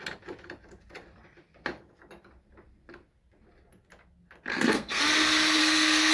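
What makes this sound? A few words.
power drill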